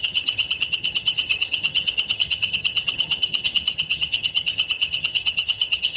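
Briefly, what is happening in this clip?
Male katydid (bush cricket, family Tettigoniidae) singing.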